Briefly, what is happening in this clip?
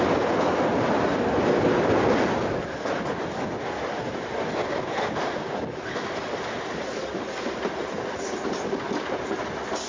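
Running noise of a suburban local train heard from its open doorway: wheels clattering over rail joints under a steady rumble.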